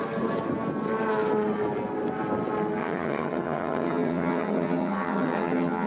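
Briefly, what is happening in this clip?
Engine and propeller of a 104-inch Extra 300 radio-controlled aerobatic model plane running at steady power in flight.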